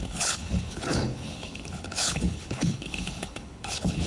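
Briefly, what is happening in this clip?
Pokémon trading cards sliding against one another as a stack is flipped through one card at a time: faint, scattered swishes and light flicks of card stock.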